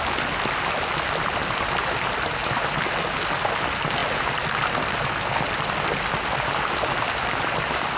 Śródmieście Północne, Warszawa - Fontanna Kinoteka
8b Fontanna Kinoteka w Palac Kultury i Nauki, Plac Defilad, Warszawa